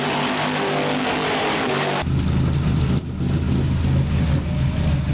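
A race car's engine running at speed on a track, cut off abruptly about one and a half seconds in by a Ford 427 V8 running in an open engine bay, with a brief drop in level about a second after the cut.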